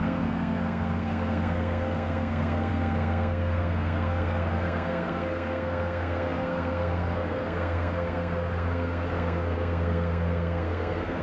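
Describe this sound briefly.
Network Rail rail grinder's diesel engines running steadily as the train pulls out and passes close by, a continuous engine drone with a constant hum.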